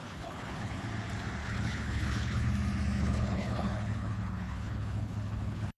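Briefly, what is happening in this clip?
A motor vehicle's engine running over outdoor background noise.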